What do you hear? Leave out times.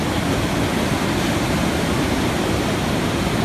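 Pacific Ocean surf breaking and washing up a sandy beach: a steady rush of water noise that swells a few times as waves come in.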